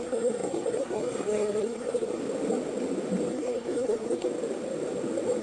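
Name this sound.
air bubbles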